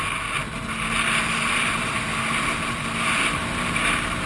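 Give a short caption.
Trail motorcycle engine running under way on a dirt track, with heavy wind rush on the helmet-mounted microphone.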